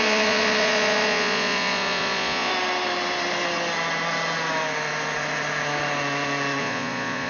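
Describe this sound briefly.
Petrol-engined radio-controlled scale Robinson R22 helicopter running steadily with engine and rotor at flight speed.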